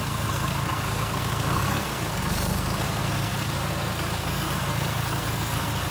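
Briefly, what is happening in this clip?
Modified off-road race 4x4's engine running.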